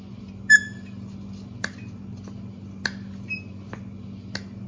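Chainsaw primer bulb being squeezed by hand to test whether it draws suction: a short squeak about half a second in, then four sharp clicks spaced about a second apart, over a steady low hum.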